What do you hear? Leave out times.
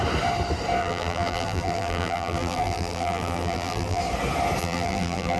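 Japanese level-crossing bell ringing its evenly repeated dings over the rumble of the Shiki-shima luxury train passing over the crossing.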